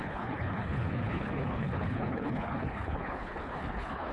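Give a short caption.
Steady rushing roar of a fast, muddy river running through whitewater rapids, swelling louder at times.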